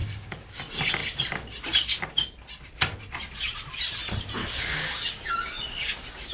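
A flock of mixed aviary finches chirping and calling continuously, with several sharp clicks and knocks in the first half as the latch of a wooden aviary door is worked open by hand.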